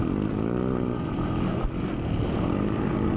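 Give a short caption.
Sport quad's engine running under way, its pitch rising and falling with the throttle, heard close up from the handlebars with rushing noise over it.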